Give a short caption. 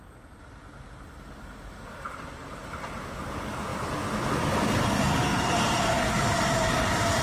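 Sydney Trains Waratah A-set electric passenger train approaching and running past at speed.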